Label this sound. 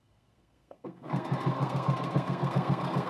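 sewing machine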